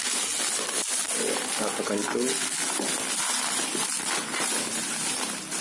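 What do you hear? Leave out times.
Plastic wrapping and bubble wrap being pulled apart and crumpled by hand, a continuous crinkling rustle with sharper crackles now and then.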